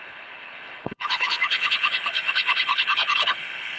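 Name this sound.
hand saw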